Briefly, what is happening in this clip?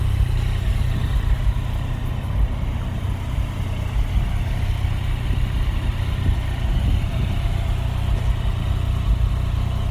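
Yamaha FZ-09's crossplane inline three-cylinder engine idling steadily.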